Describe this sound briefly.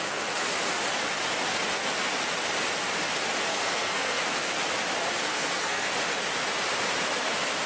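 Steady, loud rush of Hogenakkal Falls, a large waterfall on the Kaveri River, its water pouring over and crashing onto rock.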